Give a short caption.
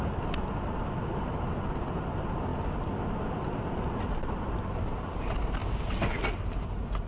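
Loud, steady noise of a vehicle on the move, heaviest in the low end, like road and wind noise on a dashcam microphone.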